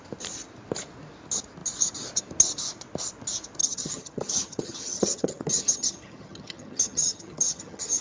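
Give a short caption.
Markers scratching on paper as two people write, in many short quick strokes.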